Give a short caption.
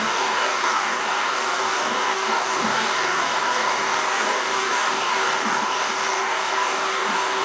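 CNC router spindle motor running steadily as its bit carves into a wooden plaque, a constant motor whine over the noise of the cut.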